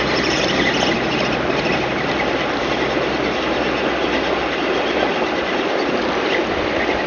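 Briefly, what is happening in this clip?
River current rushing steadily past.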